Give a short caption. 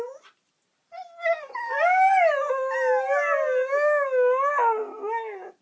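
Siberian huskies howling in long, wavering phrases with short breaks between them, the voices overlapping at times; the howling is set off by a car alarm.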